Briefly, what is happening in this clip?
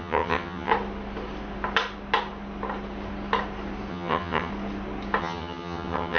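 Wooden spoon knocking and scraping inside a plastic blender jar as a thick seasoning paste is scraped out into a stainless steel bowl: a string of irregular sharp clacks, over a steady low hum.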